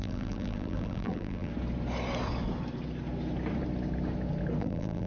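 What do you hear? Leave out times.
Steady low hum of a charter fishing boat's engine running, with scattered knocks and clicks on deck.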